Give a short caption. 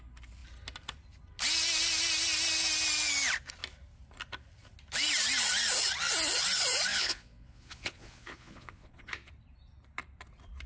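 Power drill turning a long hex bit through the access hole in a power steering reservoir bracket to run in its mounting bolt.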